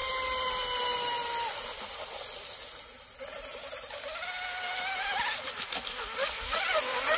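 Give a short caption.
Brushless electric motor of a radio-controlled speed boat whining under throttle, powered by a low 25C-rated lipo.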